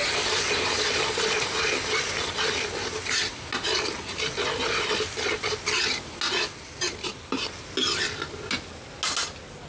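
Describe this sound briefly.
Masala frying and sizzling in a kadai while a metal ladle stirs and scrapes through it, with sharp clinks of the ladle against the pan.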